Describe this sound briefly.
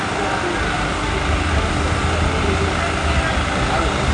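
Steady low rumble of heavy construction machinery engines running, with voices in the background.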